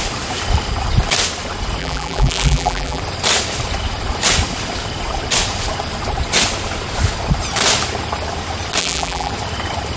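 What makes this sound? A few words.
grass cutting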